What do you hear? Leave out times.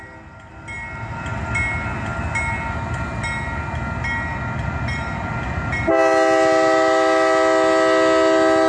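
Union Pacific diesel locomotive's multi-chime air horn sounding for a grade crossing.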